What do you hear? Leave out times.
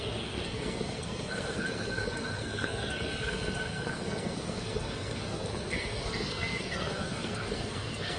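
Birds chirping and calling in short, repeated phrases over a steady rushing background noise.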